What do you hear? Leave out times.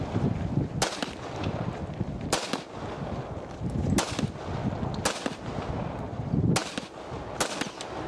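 Single pistol shots from a Springfield XD(M) 5.25 in .45 ACP.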